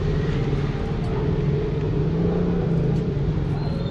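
Steady engine drone of a motor running nearby, with a brief high plastic squeak and click near the end as the motorcycle visor is worked loose.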